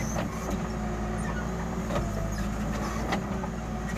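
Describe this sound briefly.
Case N Series backhoe loader's diesel engine running steadily under hydraulic load, its pitch dipping and recovering now and then as the backhoe arm works. Sharp clanks and knocks come through repeatedly, most often in the first two-thirds, as the bucket digs into the earth bank.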